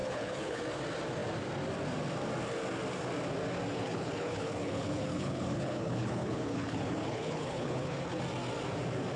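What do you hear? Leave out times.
Several dirt late model race cars' V8 engines running hard together at racing speed, a steady loud engine noise whose pitch wavers up and down as the cars pass and go through the turns.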